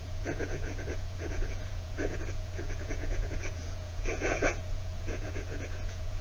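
Moonman M1000 fountain pen's extra-fine German steel Bock nib writing cursive on lined notebook paper: a run of short, irregular pen strokes, the loudest about four and a half seconds in.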